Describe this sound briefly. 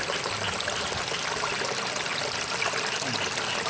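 Steady trickle of water in a small irrigation ditch, an even running hiss, with a thin high tone that stops and starts and a couple of faint knocks.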